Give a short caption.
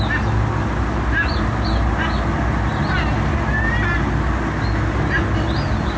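Birds calling, gulls among them: many short, high calls scattered throughout, over a steady low background hum.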